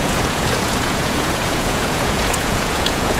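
Heavy rain falling steadily, a faint even hiss with a few light drop ticks in the second half.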